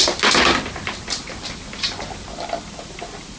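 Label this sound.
laundry basket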